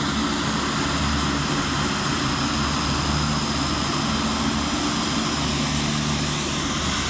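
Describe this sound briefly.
The four turboprop engines of a C-130 Hercules running on the ground, a loud steady propeller drone with a high turbine whine.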